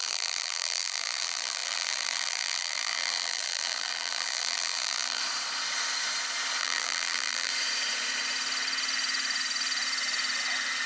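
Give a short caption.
Electric scale model Eurocopter EC-135 helicopter with a rotor about 1.6 m across, its electric motor and rotors whining and growing louder as it comes in close and lands.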